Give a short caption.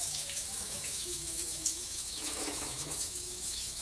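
Water spraying from a garden hose nozzle onto a wet tiled floor, a steady hiss.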